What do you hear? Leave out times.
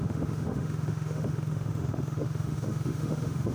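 Small motorcycle engine running steadily as it rides along, a low even drone with irregular rattling noise over it.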